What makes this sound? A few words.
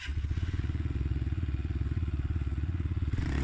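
motorcycle engine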